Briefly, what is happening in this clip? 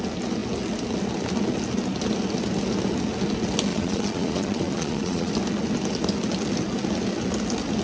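Rain falling on a car's windshield and roof, heard from inside the car: a steady, dull rush with a few sharper drop ticks.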